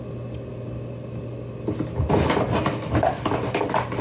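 Rustling and knocking of objects being handled, starting about two seconds in: a hand rummaging off to the side for the next squishy toy. A steady low hum runs underneath.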